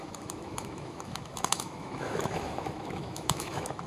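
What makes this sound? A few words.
knife sharpener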